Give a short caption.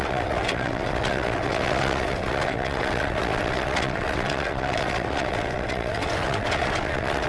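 Rally car engine running hard at high revs, heard from inside the stripped cabin, with road noise and many sharp ticks and knocks of grit and stones striking the body.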